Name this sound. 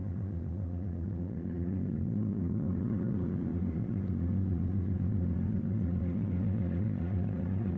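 diesel locomotive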